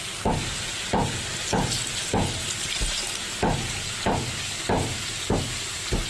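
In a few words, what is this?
spatula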